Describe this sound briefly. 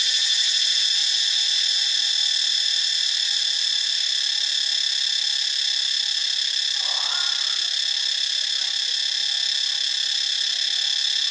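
Cicada singing: a loud, steady, high-pitched buzz with a fast, fine pulsing, holding without a break. A few faint, short, lower sounds come through beneath it now and then.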